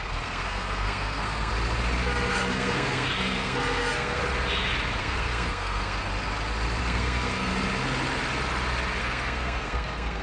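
Heavy diesel dump-truck engine sound, running steadily under load, as played for RC model dump trucks climbing a ramp with full loads. Several short horn toots sound around two and a half to four and a half seconds in and again near the end.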